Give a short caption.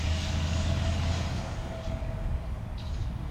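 Sig Sauer P226 X-Five CO2 BB pistol firing with its blowback action.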